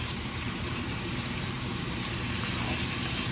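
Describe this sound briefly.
Shrimp sizzling in butter, garlic and oyster sauce in a non-stick pan while a silicone spatula stirs them, over the steady hum of a kitchen exhaust fan.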